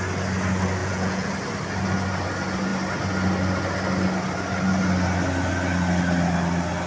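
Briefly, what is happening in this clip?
Kubota combine harvester's diesel engine running under load while it harvests, a steady low drone that wavers slightly. The engine is pouring black smoke, which the uploader takes for an engine fault.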